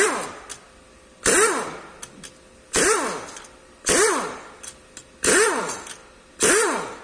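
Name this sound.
impact wrench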